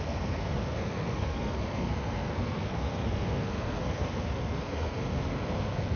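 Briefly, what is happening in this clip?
Muddy floodwater rushing through turbulent rapids: a loud, steady rush of churning water with no letup.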